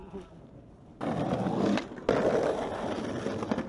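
Skateboard wheels rolling loudly over a concrete sidewalk, starting about a second in. A sharp clack of the board comes about two seconds in, and the rolling carries on after it.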